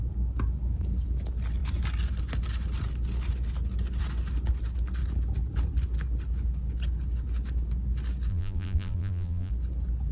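Siberian chipmunk rustling and crinkling tissue paper and scratching at the fleece as it works inside its pouch: a dense run of small crisp ticks and rustles over a steady low hum.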